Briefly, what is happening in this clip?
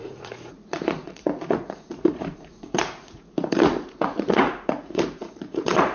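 Kitchen knife chopping a bar of milk chocolate on a wooden cutting board: repeated, irregular knocks of the blade cutting through the chocolate and striking the board, some coming in quick pairs.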